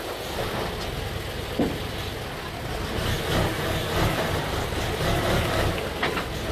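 Isuzu 6x4 dump truck's diesel engine running, its low drone growing louder in the second half. There is a sharp knock about one and a half seconds in, a few lighter rattles, and some wind on the microphone.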